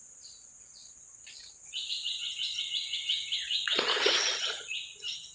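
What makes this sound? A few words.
fish splash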